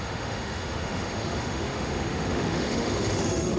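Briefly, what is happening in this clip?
Articulated electric tramcars of the 830 series running on street track: a steady running noise with a low hum, the wheels squealing at a high pitch now and then, and occasional clicks over the rail joints.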